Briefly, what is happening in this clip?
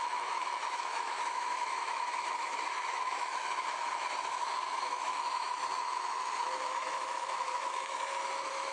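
Gas-fired live-steam model locomotive under steam on a stand.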